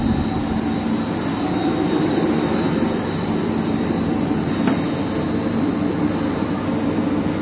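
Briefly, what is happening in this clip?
EDW-15 bead mill with its two pumps running steadily on a test run, a constant machine noise with a thin high whine over it.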